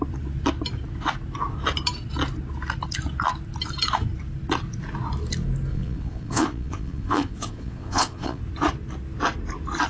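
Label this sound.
chewing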